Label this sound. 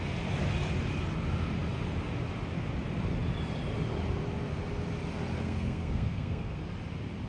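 road traffic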